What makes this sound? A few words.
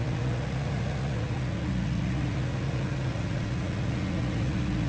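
car engine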